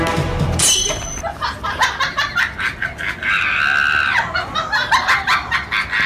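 Loud laughter in rapid, choppy bursts, with a shrill scream-like squeal held for about a second in the middle.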